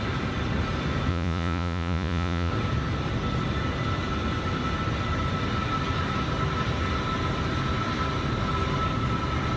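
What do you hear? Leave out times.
Steady background hum and hiss with a faint, even high whine, unchanging throughout and with no distinct knocks or footsteps standing out.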